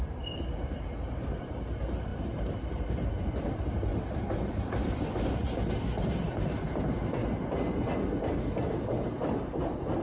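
New Jersey Transit Comet V commuter cars rolling past close by, their wheels clattering over rail joints. The clacking grows louder and denser through the second half as the last cars and the rear cab car go by.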